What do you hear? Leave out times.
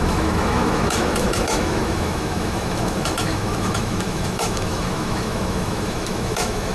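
Small sharp metal clicks and ticks as a Phillips screwdriver turns the screws of an iMac's RAM access door and the door is handled, scattered irregularly over a steady low hum.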